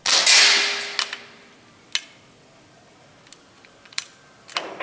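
Shots from a BSA R10 Gold Star SE .177 pre-charged air rifle: a loud, sharp crack about a quarter second in that rings away over about a second, then a quieter second shot near the end. A few light clicks come between the two shots.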